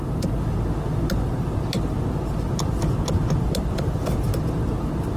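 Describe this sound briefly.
A few sharp clicks.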